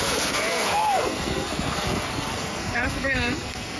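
Wind buffeting the microphone over small waves washing onto the shore, a steady rushing noise with gusty low rumbles.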